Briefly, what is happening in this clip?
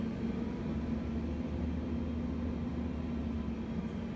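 Cummins ISL straight-six diesel engine and Voith automatic transmission of a 2006 Gillig BRT transit bus, heard from on board while driving.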